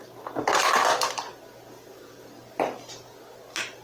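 Hands handling raw chicken drumsticks on a plate while seasoning them: a scratchy rubbing rustle about a second in, then two short clicks near the end.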